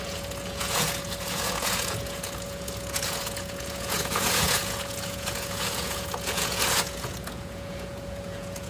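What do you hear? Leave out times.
Plastic cling film crinkling in irregular bursts as hands roll a chicken breast up inside it on a plastic cutting board, over a faint steady hum.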